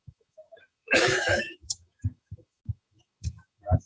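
A single short cough close to the microphone about a second in, with a few faint low knocks before and after it.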